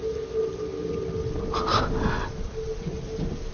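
Rain falling steadily with low thunder rumbling under it, beneath a steady held tone. A short louder burst comes about one and a half seconds in.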